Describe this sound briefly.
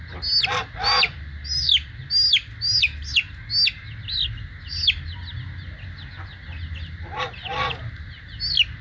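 Young Bangkok gamefowl chicks, 24 days old, peeping.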